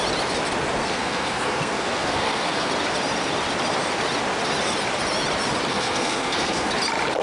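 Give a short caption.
Steady rushing wind noise on the microphone.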